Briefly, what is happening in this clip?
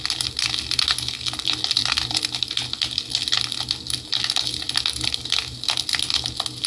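Fireplace crackling: a dense, irregular run of small snaps and pops, over a steady low hum.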